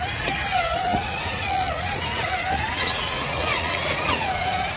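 Axial SCX10 RC crawler's electric motor and gearbox whining as it crawls over rock, the pitch wavering up and down as the throttle is eased on and off.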